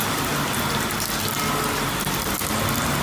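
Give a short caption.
JR Kyushu 815 series electric train standing at the platform, its on-board equipment humming steadily.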